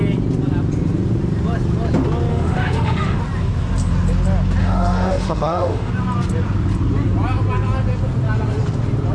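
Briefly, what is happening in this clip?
Busy market food-stall ambience: several people talking indistinctly, with clear bits of voice now and then, over a steady low rumble.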